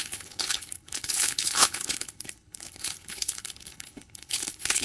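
Plastic wrapper of a baseball card pack crinkling and tearing as it is pulled open by hand, a dense run of crackles.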